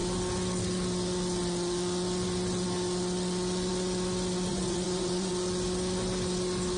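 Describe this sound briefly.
Fortschritt E-281 self-propelled forage harvester running at steady working speed while chopping maize: a continuous mechanical drone with a constant hum and an even rushing noise from the chopped crop blowing out of the spout.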